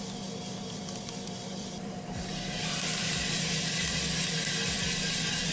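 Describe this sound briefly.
Small Probat drum coffee roaster running with a steady hum and scattered small pops of first crack.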